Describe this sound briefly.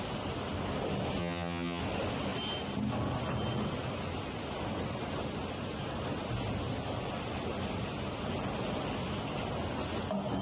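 Steady, dense running noise of an automatic edible-oil bottle filling line: conveyors and pneumatic machinery working together.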